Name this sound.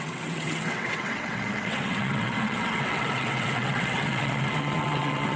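motorboat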